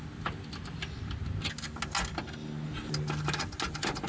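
Small metallic clicks and taps of bolts, nuts and cable terminals being handled as a winch isolator switch is bolted onto its bracket, with a low hum underneath.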